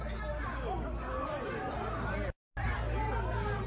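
Several people's voices talking over one another, with a steady low hum underneath. The sound cuts out completely for a moment about two and a half seconds in, then the voices resume.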